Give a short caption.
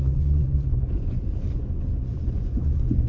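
An off-road vehicle's engine running low and steady as it drives a rough dirt trail, heard from inside the cab.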